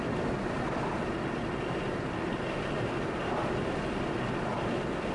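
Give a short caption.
A car driving.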